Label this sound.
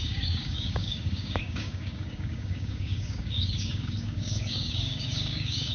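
cast net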